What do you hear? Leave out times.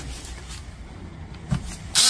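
Two short bursts of a power tool running.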